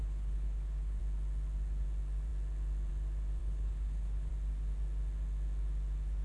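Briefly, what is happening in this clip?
Steady low electrical hum with an even hiss, unchanging throughout: the background noise of the narration microphone while no one speaks.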